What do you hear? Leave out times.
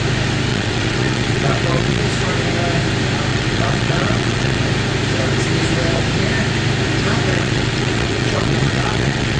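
A steady low hum that does not change, with faint voices in the background.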